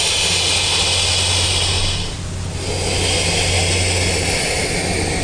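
A person breathing slowly and audibly while holding a deep forward-fold stretch: two long breaths with a short pause between them, over a steady low hum.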